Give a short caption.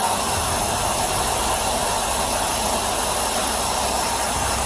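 Steady hiss over a low rumble from idling patrol cars, picked up by a body-worn camera's microphone.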